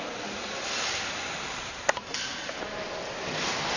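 Footsteps scuffing and crunching on grit and debris over a concrete floor, with one sharp click about two seconds in.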